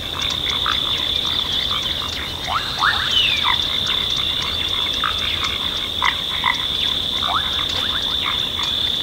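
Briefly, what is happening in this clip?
Swamp ambience: a chorus of frogs croaking in many short, quickly repeated calls over a steady high-pitched drone.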